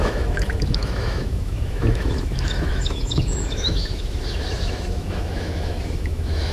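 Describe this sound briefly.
Soft water splashing and lapping as a large musky is held by the tail in the river at the boat's side to be revived before release.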